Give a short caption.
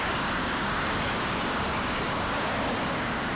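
SEPECAT Jaguar's twin Adour turbofan jet engines in reheat on the take-off run.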